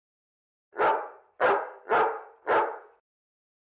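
A dog barking four times in quick, evenly spaced succession, each bark loud and short.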